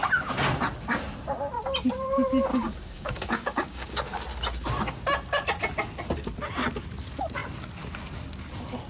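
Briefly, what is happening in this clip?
Flock of domestic geese and ducks calling loudly and densely as grain is thrown to them.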